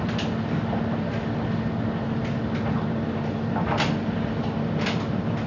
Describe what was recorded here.
Recordist: Saso Puckovski. Inside the laundry room of the Nida Art Colony while the dryer was running. Recorded with ZOOM H2N Handy Recorder.